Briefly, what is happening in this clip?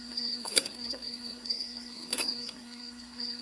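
A cricket chirps in a steady high trill over a low steady hum.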